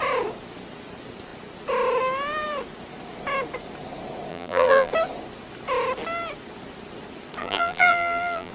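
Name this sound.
cat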